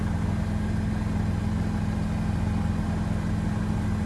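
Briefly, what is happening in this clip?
Helicopter heard from inside the cabin in flight: a steady, loud drone of rotor and turbine engine.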